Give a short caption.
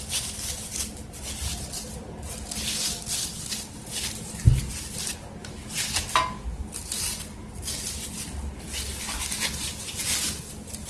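Plastic cling film crinkling and rustling as it is peeled off a chilled log of cookie dough.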